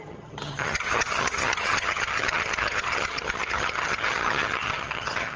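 Audience applause, many hands clapping densely, starting about half a second in.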